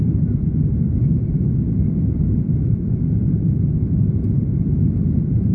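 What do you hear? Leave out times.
Steady low rumble of a Boeing 737-800's CFM56 turbofan engines and rushing air, heard inside the passenger cabin as the jet climbs after takeoff.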